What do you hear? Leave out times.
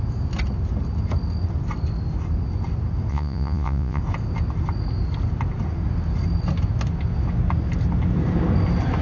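Scattered light metallic clicks and clinks of a socket extension and socket on the starter's lower mounting bolt as it is worked loose.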